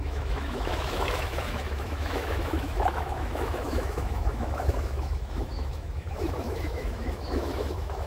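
Small stream running and trickling, with a low wind rumble on the microphone and a few faint high chirps.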